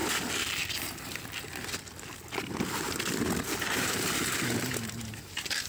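Woven plastic and burlap sacks rustling and crinkling as they are handled and pushed into one another, with scattered sharper crackles.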